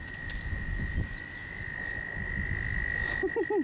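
A frog trilling: one long, steady high note held without a break, with a few short lower calls about three and a half seconds in.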